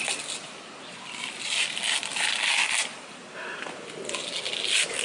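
A person biting and chewing food, with crunching, tearing bites in several bursts: near the start, around one and a half to two and a half seconds in, and again near the end.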